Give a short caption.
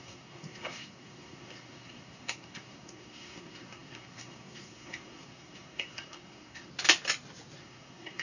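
Corner rounder punch clicking through paper corners.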